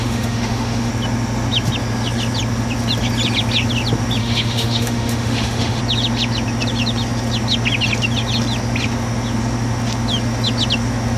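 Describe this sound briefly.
Young chickens peeping and chirping.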